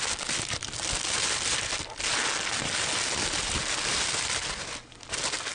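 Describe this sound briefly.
Paper gift wrapping being handled and pulled apart, crinkling and tearing in irregular bursts.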